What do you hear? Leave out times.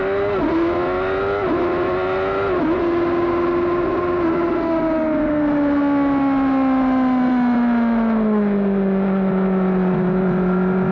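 A 2012 Yamaha R6's 600 cc inline-four engine heard from the rider's seat.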